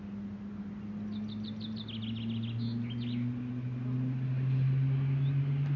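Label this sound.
drone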